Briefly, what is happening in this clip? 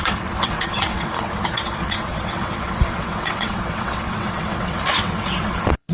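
Steel spoon clinking and scraping irregularly against a large steel bowl while a thick spiced yogurt marinade is stirred through raw chicken pieces.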